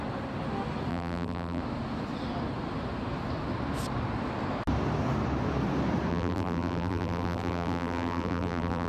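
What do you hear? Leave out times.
Steady, loud background rumble and hiss of ambient noise, like distant traffic or building ventilation.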